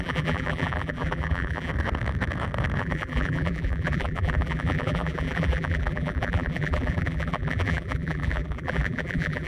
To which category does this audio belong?
Sound effects > Other